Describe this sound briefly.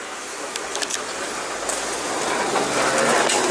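Class 483 electric train (ex-London Underground 1938 tube stock) pulling away from the platform: its motors and wheels on the rails get steadily louder as it gathers speed past.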